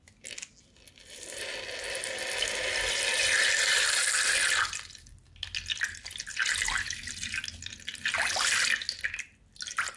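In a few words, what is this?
liquid pouring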